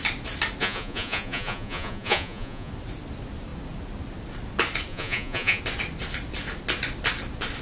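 A deck of tarot cards being shuffled by hand: runs of quick, crisp card flicks, about four a second, a pause of about two seconds midway, then more flicks.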